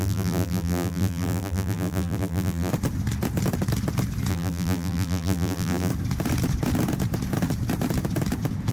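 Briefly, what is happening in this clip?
Fireworks finale barrage: aerial shells bursting in rapid, overlapping bangs over a heavy low rumble.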